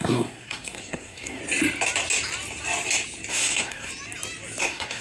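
A faint, indistinct voice mixed with scattered sharp clicks and rustling.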